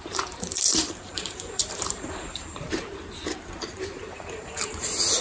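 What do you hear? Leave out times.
Chewing and biting sounds of a person eating, with scattered crisp clicks and crunches.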